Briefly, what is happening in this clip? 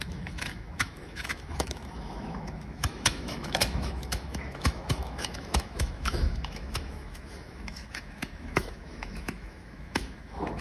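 Hoof knife paring the sole and frog of a horse's hoof, making irregular short slicing and scraping strokes with sharp clicks.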